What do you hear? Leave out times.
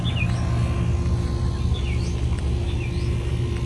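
Small songbirds chirping: short high chirps, about a dozen scattered through, over a steady low outdoor hum.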